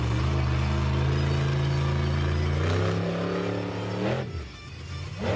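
Monster truck engine running hard at high revs, held nearly steady and climbing slightly, then revving up sharply and letting off about four and a half seconds in; it picks up again near the end.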